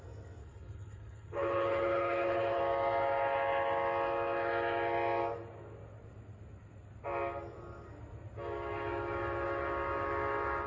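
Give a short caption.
Nathan K5LA five-chime horn on Amtrak P42DC 63 sounding the grade-crossing signal: two long blasts, one short and one long.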